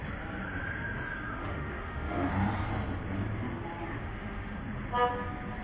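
Steady background of street traffic and low voices, with one short car horn toot about four and a half seconds in, the loudest sound.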